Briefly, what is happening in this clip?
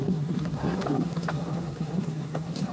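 Four-wheel-drive engine running steadily while driving off-road, with loose things rattling and the body and suspension clunking over rough ground.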